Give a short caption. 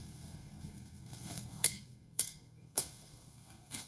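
Machete chopping weeds and grass.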